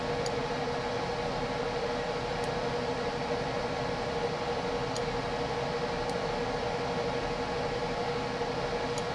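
Steady background hiss with a low hum from the recording, with about five faint clicks spread through it.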